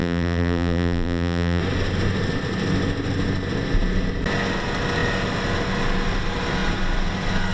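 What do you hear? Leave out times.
Kubota DC-70Plus combine harvester's diesel engine running steadily and loudly as the machine works, with a steady engine hum under mechanical clatter and noise.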